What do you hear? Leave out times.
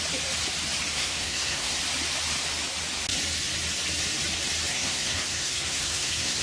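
Steady rush of water and wind from a moving riverboat, over a low, even engine drone.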